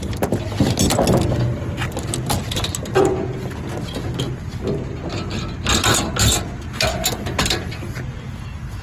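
Steel chain clinking and rattling as the grab hooks of a lever-type load binder are hooked into it, with sharp metal clanks as the binder's lever is pulled over to latch the chain tight. The loudest clanks come about a second in and again around five and a half to six and a half seconds in.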